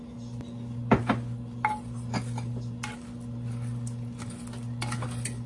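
A plastic rice paddle scraping and tapping against a glazed clay rice pot as freshly cooked rice is fluffed, with a loud clatter just after the start, a few sharp taps about one to two seconds in, and another scrape near the end. A steady low hum runs underneath.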